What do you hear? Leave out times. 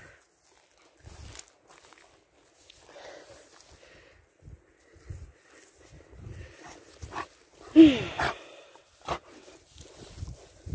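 Footsteps on grass, with scattered soft thumps.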